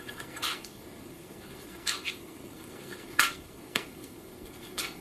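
Kitchen knife blade tapping on a plastic cutting board as raw chicken fillet is diced into small cubes: about six sharp, irregular clicks.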